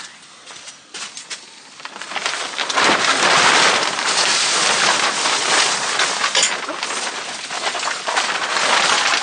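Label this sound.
tarp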